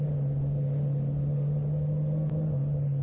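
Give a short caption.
Oval-racing car's engine heard on board.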